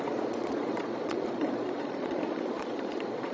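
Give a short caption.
Hand-working noise in an engine bay, over a steady background hiss: a few sharp clicks and knocks from handling hoses and fittings.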